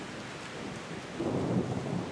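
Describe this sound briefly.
Heavy rain falling steadily during a thunderstorm, with thunder rumbling.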